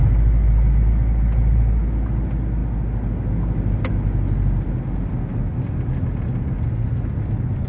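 Steady low rumble of a car's engine and road noise heard from inside the cabin while it drives, with a few faint clicks.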